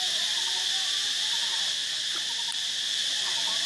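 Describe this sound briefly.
Steady insect chorus, an even high-pitched drone, with faint wavering calls underneath and a couple of light clicks.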